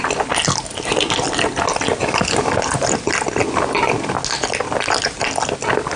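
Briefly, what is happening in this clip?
Close-miked chewing and biting of Kororo gummy jelly: a dense, irregular run of wet smacks, squishes and little pops as the juice-filled pieces burst in the mouth.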